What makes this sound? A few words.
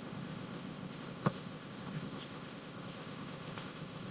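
insects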